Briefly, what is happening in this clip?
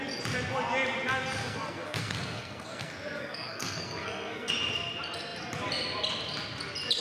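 Basketball game play in a gymnasium: the ball bouncing on the hardwood floor, short high sneaker squeaks, and players calling out to each other, all echoing in the large hall.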